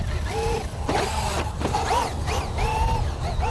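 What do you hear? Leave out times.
Traxxas UDR radio-controlled truck's brushless electric motor whining up and down in pitch as it is throttled on and off.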